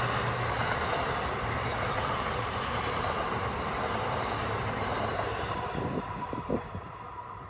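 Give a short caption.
An Amtrak train hauled by an ACS-64 electric locomotive approaches, first heard as a steady hum with a fast pulsing tone.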